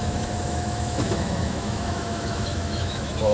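Hyundai Creta's electric sunroof motor running with a steady whine over a low cabin rumble, pausing with a click about a second in and then starting again.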